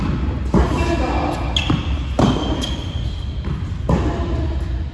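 Tennis ball being struck by rackets and bouncing on a hard court during a steady baseline rally: about five sharp knocks, each echoing briefly in a large indoor hall.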